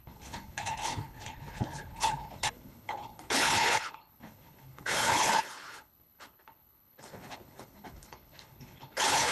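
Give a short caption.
Galvanized steel ceiling channels and hangers scraping and clattering against each other as they are handled and clipped together, in about six short bursts with quieter clicks between.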